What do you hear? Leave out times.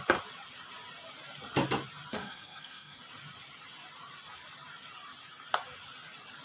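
Sliced onions frying in hot oil in a wok as they are browned, a steady high sizzle.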